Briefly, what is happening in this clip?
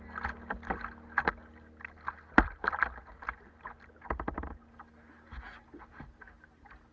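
Kayak moving down a river, river water splashing and lapping right at the microphone at the waterline, with many irregular sharp splashes.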